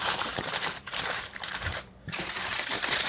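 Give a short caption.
Aluminium foil crinkling and crumpling as it is folded and crimped by hand into a packet, in long stretches broken by a few brief pauses.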